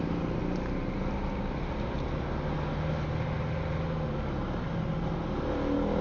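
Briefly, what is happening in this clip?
Honda Click 125i scooter's single-cylinder engine running steadily at cruising speed, under road and wind noise.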